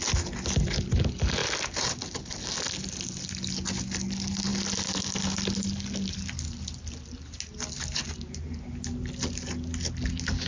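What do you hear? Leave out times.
Clear slime packed with perler beads being squeezed and pinched by hand, the beads crunching in a dense run of small clicks and crackles.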